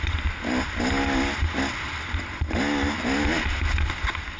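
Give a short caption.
Dirt bike engine revving up and down over and over as it rides a rough trail. Heavy wind rumble and bump knocks on the helmet-mounted microphone lie over it.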